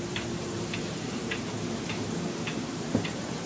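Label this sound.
ticking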